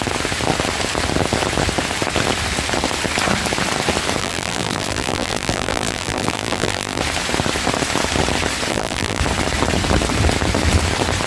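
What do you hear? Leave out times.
Heavy rain falling steadily.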